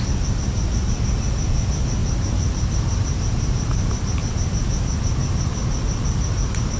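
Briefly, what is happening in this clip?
Crickets trilling continuously in a high, steady pulsing chirr, over a low steady rumble, with a few faint clicks.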